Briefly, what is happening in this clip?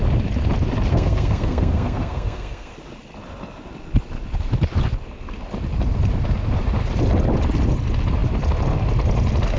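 Heavy wind buffeting on the camera microphone from a mountain bike riding down a rocky trail, mixed with tyre and bike rattle.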